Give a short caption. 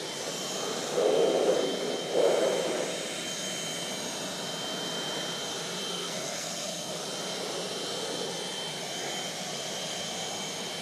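Handheld cordless blower running steadily, blowing rinse water off a freshly washed car, with a constant high whine over the rush of air.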